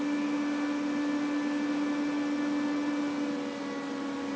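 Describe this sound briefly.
Steady electrical hum: one low tone with several higher overtones.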